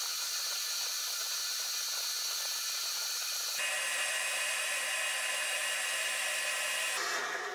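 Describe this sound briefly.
Metal lathe running while the ring-shaped cutter of a homemade ball-turning fixture shaves a white plastic bar: a steady machine whine with hiss. A few light clicks come first.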